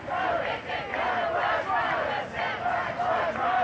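A crowd of protest marchers shouting a chant together, many voices at once with a pulsing, repeated rhythm.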